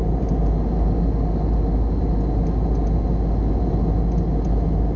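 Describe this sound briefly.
Steady cabin noise of an airliner in cruise flight: a constant deep rumble of engine and airflow, strongest in the bass with little high-pitched content.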